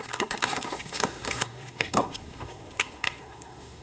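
Thin clear plastic blister tray crackling and clicking in the hands as a small plastic miniature is pried out of it: a string of irregular sharp clicks, the loudest about two seconds in.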